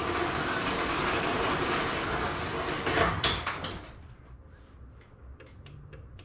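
LiftMaster garage door opener running and the door rolling along its tracks for about four and a half seconds, ending in a few clunks as it stops. A low hum and light ticks follow.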